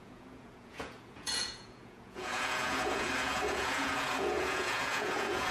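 Kitchen work: a knock and a ringing clink of kitchenware, then a loud, steady rushing noise that starts a little under two and a half seconds in and runs on.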